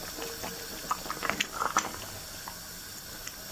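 Wooden spoon stirring a pot of simmering leafy soup: soft, scattered clicks and squelches, busiest in the first half and thinning out after.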